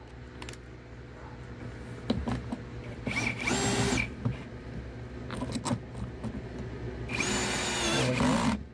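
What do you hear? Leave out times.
Ryobi cordless drill driving a bolt into a dining chair's wooden frame.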